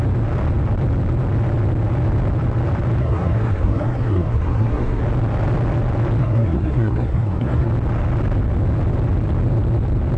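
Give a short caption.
Steady low rumble with no breaks, even in level and strongest in the bass.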